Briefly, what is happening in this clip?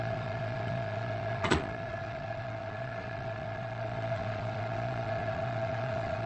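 Metal lathe running steadily, its motor and spindle giving an even hum with a constant whine, while a drill bit held in the tailstock chuck is fed into the spinning part.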